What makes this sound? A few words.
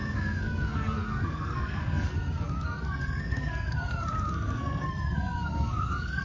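police siren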